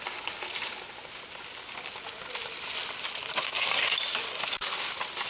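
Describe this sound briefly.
A mountain bike rolling past on a dirt trail strewn with dry leaves.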